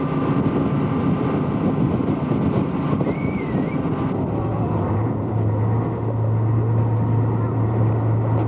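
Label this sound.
boat engine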